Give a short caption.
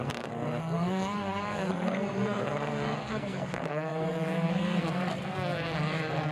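Several autocross race cars running hard on a dirt track, their engines revving up and falling back in pitch over and over as they race.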